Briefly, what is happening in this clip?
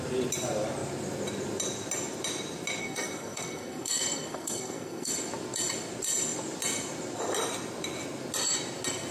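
Metal cutlery clinking against a dish while someone eats.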